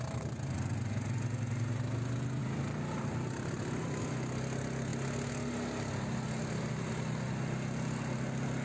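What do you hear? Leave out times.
ATV (quad bike) engines running steadily under load as the quads drive through shallow water on a flooded, muddy track. The engine note rises and falls as the throttle changes.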